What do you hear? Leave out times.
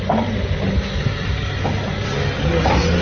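Concrete-block masonry work: a few sharp knocks and clinks.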